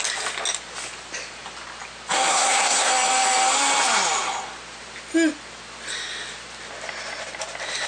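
Electric pencil sharpener running for about two seconds as a colored pencil is ground in it, the motor's pitch dropping as it winds down. The owner finds it is not sharpening the pencils evenly.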